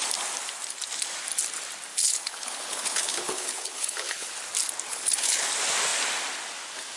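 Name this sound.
footsteps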